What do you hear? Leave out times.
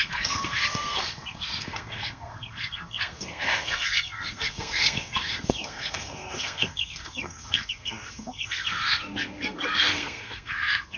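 Chickens clucking off and on in the coop, short calls scattered irregularly throughout.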